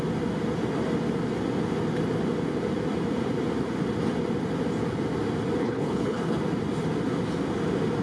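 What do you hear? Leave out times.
Steady roar of an Airbus A319 in flight, heard inside the passenger cabin: engine and airflow noise, deep and unchanging.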